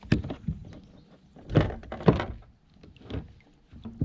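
A series of irregular hollow knocks and thumps of fishing gear against a kayak as the angler reels in a hooked trout, the loudest pair about two seconds in.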